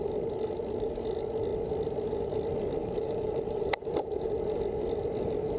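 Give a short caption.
Steady, dull rush of wind and tyre noise from a bicycle riding on asphalt, picked up by a camera on the handlebars.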